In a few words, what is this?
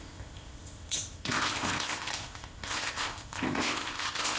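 plastic bag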